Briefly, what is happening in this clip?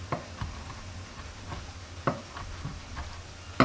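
A cooking utensil clinking and knocking against a pan while food is stirred as it fries, with a low sizzle underneath. About nine sharp clinks come at irregular intervals.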